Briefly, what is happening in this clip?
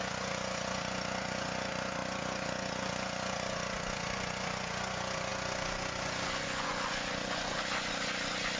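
Pressure washer running with a steady droning pitch and a hissing water jet, spraying down motorcycle parts. The sound changes several times as the spray shifts.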